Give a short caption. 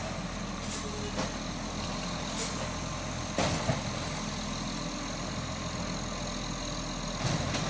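Iveco side-loader garbage truck's diesel engine running steadily as it manoeuvres and moves off, with about eight short, sharp hisses spread through, from its air brakes.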